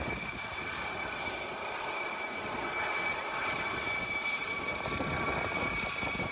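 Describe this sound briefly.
MD900 Explorer helicopter's twin turboshaft engines and rotor running loud and steady, with a high turbine whine over a rapid low beating.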